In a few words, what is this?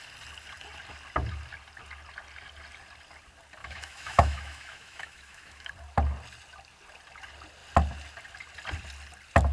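waves on hull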